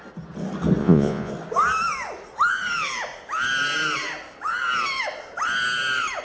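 A woman's voice at a microphone letting out five very high-pitched screams in a row, starting about two seconds in, each note rising and then falling in pitch, the middle one held longest.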